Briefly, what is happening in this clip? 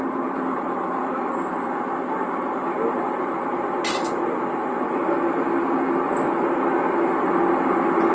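Riding noise heard from the deck of a passenger coach coupled right behind a DE10 diesel locomotive: its engine and the wheels on the rails make a steady rumble. The rumble grows gradually louder as the train picks up speed after a horn blast. Heard on an old cassette recording, with a couple of faint clicks.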